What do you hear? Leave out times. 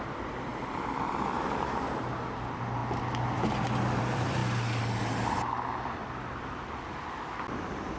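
Diesel engines of Alexander Dennis Enviro400 double-decker buses running and pulling away, with road traffic. The noise swells and eases as the buses move off and pass.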